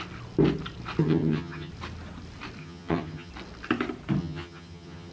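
A person eating close to the microphone: chewing and mouth noises, broken about five times by short low hums.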